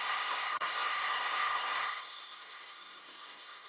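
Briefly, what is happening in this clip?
A wood lathe runs with a steady motor whine while a gouge cuts into the face of a spinning disc of softwood 2x8 construction lumber. The cut is a hissing, shearing sound that swells and fades with each pass as the face is dished out.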